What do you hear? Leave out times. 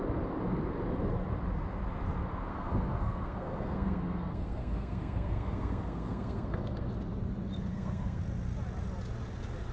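City street traffic heard from a bicycle riding among cars: steady engine and road noise, with voices now and then.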